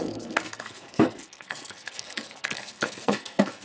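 A wire-haired dachshund moving across a hard floor with a plastic case held in its mouth: irregular clicks and knocks of claws and case, the loudest about a second in and several more close together near the end.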